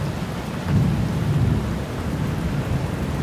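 Steady rain-like hiss with a low rumble like distant thunder that swells about half a second in and then eases back.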